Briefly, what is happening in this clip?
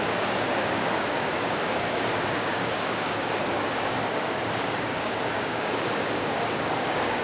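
Steady rushing din of swimmers splashing through the water of an indoor pool during a race, echoing in the pool hall.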